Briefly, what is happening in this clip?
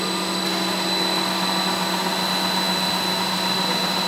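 LLDPE pipe extrusion line running: a steady machine drone from the extruders and their motors, with a constant high whine over a lower hum.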